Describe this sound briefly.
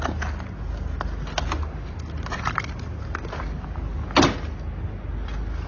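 Footsteps crunching and clicking over earthquake rubble of broken concrete, brick and debris.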